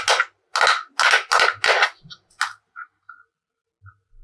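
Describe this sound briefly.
Slime being squeezed and worked by hand, giving quick runs of sharp, sticky pops and clicks.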